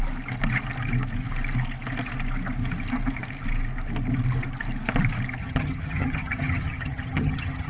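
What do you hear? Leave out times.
A K1 racing kayak being paddled: paddle blades splashing into the water and water trickling off them at irregular moments, over a steady low rumble.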